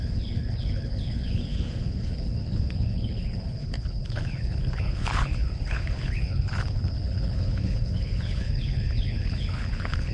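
Footsteps crunching on a trail, with birds chirping in short repeated phrases and a steady high-pitched tone underneath.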